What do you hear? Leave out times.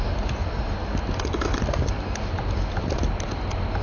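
Typing on a computer keyboard: a quick, irregular run of key clicks as a line of text is typed.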